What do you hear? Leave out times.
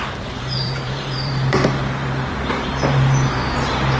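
Sharp plastic clicks and knocks of wiring-harness connectors being unclipped and handled in a car's engine bay.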